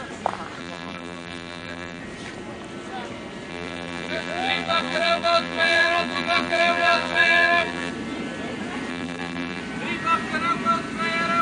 Delfshaven Market- Grote Visserijstraat, Rotterdam, Netherlands - Delfshaven Market
Recorded in winter during the saturdays regular market. Vendors, seagulls, cars, snow, plastic bags
Zuid-Holland, Nederland